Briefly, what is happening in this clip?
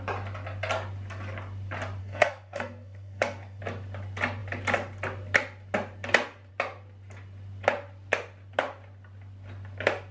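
Plastic cover frame of a microwave door being pressed into place by hand, its clips snapping in as a long, irregular series of sharp clicks and taps over a steady low hum.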